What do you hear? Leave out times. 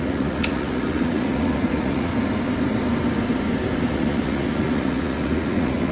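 Steady rushing hum of a kitchen stove at work under a pot of simmering bamboo shoots.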